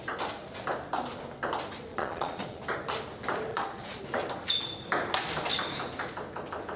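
Table tennis rally: the celluloid-type ball clicking off the rubber rackets and bouncing on the Donic table, about two hits or bounces a second without a break.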